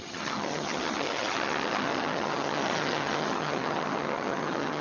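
Surf washing onto a pebble beach: a steady rushing hiss of small breaking waves.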